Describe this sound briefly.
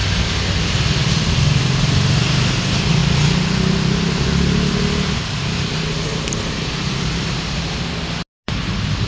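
Steady road traffic.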